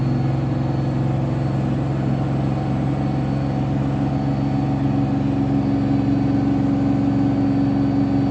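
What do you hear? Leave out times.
Candy washing machine in its final spin at up to 1600 rpm: a steady motor and drum hum.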